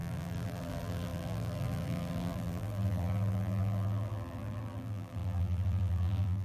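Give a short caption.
Lifted pickup truck engines revving hard through mud holes, the pitch climbing and falling again and again as the throttle is worked.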